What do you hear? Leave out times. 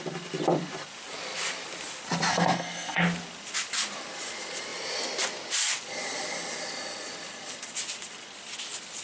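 Stones being handled on a tabletop.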